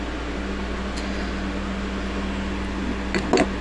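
A steady background hum throughout, with a couple of short knocks about three and a half seconds in as a glass coffee jar is set down on a table.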